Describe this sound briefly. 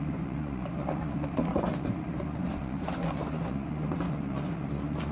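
A cardboard box and its printed paper insert being handled: scattered rustles and small knocks.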